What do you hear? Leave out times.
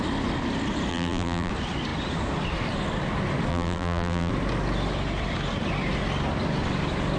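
Racing go-karts running hard on an indoor track, heard close up from a kart in the pack. There is a continuous loud motor noise whose pitch repeatedly rises and falls.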